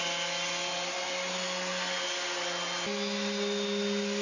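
Electric sander with a dust-extraction hose running steadily on the steel of a boat's bilge, sanding off surface rust. About two and a half seconds in there is a click, and its hum steps up slightly in pitch.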